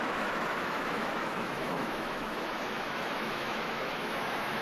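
Sea waves washing onto the beach, a steady rush of surf that eases a little in the first second.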